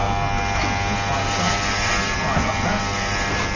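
Electric hair clippers buzzing steadily as they are run through a man's hair, cutting it short.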